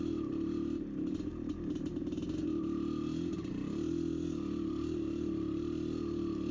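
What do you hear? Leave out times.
Dirt bike engine running while riding, its note wavering a little with the throttle.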